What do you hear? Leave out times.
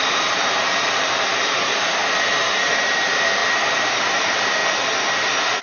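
Handheld hair dryer running on its cool setting.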